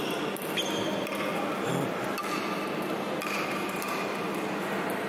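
Table-tennis ball being hit back and forth with paddles: a sharp click about once a second, with a short high ring after some of them, echoing in a large hall.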